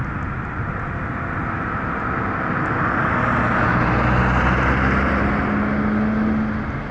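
A car passing on a wet road: tyre hiss with a low engine hum swells to a peak about halfway through and then fades away.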